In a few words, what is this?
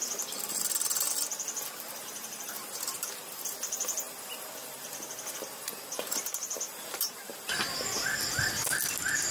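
insects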